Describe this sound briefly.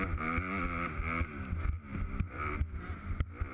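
Dirt bike engine heard from on board while riding a motocross track, its pitch climbing and dropping again and again as the rider accelerates, shifts and backs off the throttle.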